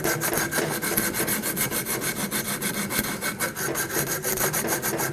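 Coarse-grit abrasive cloth strip pulled rapidly back and forth, shoe-shine style, around the hose nipple of an aluminum water pump housing: a fast, even rasping of many strokes a second that stops near the end. It is scouring coolant-corrosion pitting off the nipple to get a clean aluminum sealing surface for the hose.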